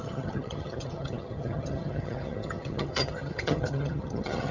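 Wind and water noise on a small fishing boat, with a faint steady hum. Two sharp clicks about half a second apart come a little past the middle.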